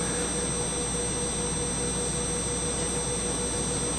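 A pause with only faint, steady electrical hum and a thin, unchanging tone under low background noise: room tone from the microphone and sound system.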